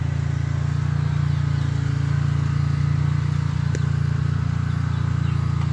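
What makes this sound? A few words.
hum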